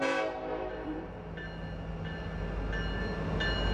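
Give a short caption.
Approaching Union Pacific diesel freight locomotives running, with the horn sounded to warn track workers on the neighbouring track.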